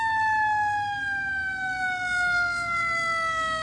Fire Truck w-Siren & Air Horn
sirens, horn, fire, emergency, firetruck, fire-truck, police, 911, ambulance, alarm, siren